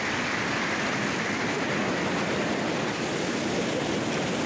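Water rushing steadily over the spillway of a lake filled to overflowing.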